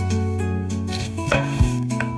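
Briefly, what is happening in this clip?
A knife chopping vegetables on a cutting board.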